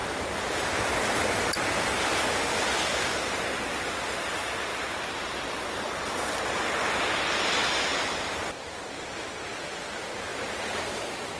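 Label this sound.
ocean surf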